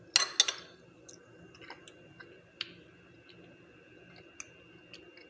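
A metal spoon clinking twice against a plate about half a second in, followed by faint scattered ticks over a faint steady high tone.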